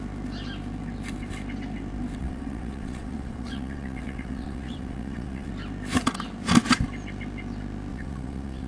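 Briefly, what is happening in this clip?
A blue tit in a nest box.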